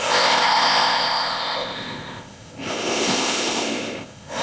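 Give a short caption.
A woman's slow, deep breathing, paced yoga breaths taken while holding a side plank.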